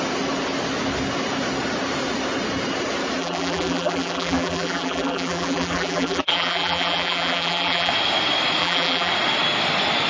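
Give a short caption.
Jet engine of an HAL Tejas, a GE F404 turbofan, running on the ground: a loud rush of exhaust noise with a steady low hum.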